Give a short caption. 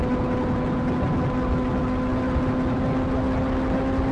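Kawasaki ZX-25R's inline-four engine cruising at steady revs in fifth gear, a steady hum over wind rush on the microphone.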